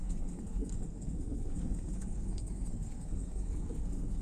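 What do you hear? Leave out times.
Car cabin noise while driving slowly over a potholed gravel road: a steady low rumble from the tyres and suspension, with scattered irregular clicks and knocks as stones crunch under the wheels and the car jolts through the holes.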